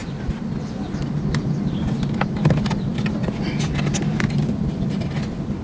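Scattered clicks and light knocks of plastic and metal as the factory head unit is worked loose and pulled out of the dashboard, with one sharper knock about two and a half seconds in, over a low steady hum.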